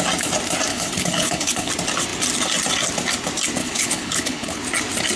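Wire whisk beating batter in a stainless steel bowl, the tines clicking and scraping against the metal several times a second.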